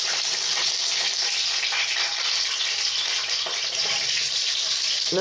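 Oil sizzling in a hot wok: a steady hiss.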